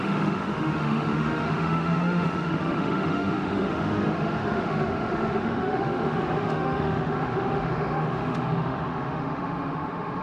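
Alstom NS-16 rubber-tyred metro train pulling away and accelerating, its running gear and motors making a steady hum with a tone that slowly rises in pitch. It fades gradually near the end as the train moves off into the tunnel.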